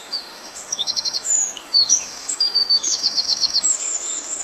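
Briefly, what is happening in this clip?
Birds chirping.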